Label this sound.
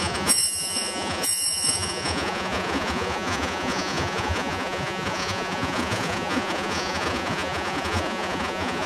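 bell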